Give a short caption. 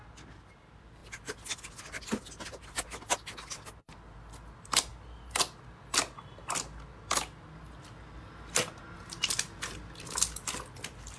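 Hands pressing, poking and stretching a clear jelly slime, with irregular sharp clicks and pops of trapped air.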